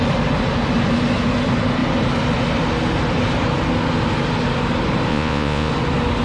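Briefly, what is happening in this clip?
Self-propelled forage harvester chopping maize, its engine and cutting gear running in a steady, even drone with a held low hum.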